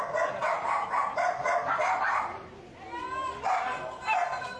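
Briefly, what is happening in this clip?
A dog barking again and again in long runs with short pauses, with people talking under it.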